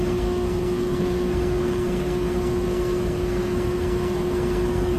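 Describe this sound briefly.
Steady hum inside a Hankai Tramway 701-type tram: one constant tone over a low rumble.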